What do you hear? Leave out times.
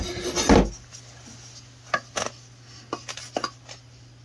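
Pencil scratching along a wooden 2x4 board as lines are drawn against a steel square, in short strokes and one longer stretch, with several sharp knocks of the square and tools on the wood.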